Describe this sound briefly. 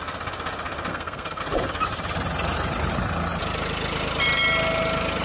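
Farmtrac 60 tractor's diesel engine running steadily.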